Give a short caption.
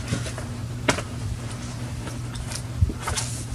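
Comic books being handled: a few short taps and light paper rustles as comics are lifted off and set against a cardboard display board, over a steady low hum.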